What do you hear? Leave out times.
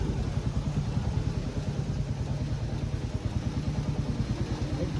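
Motorcycle engine running with a rapid, even beat.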